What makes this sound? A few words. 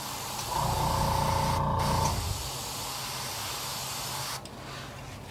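airbrush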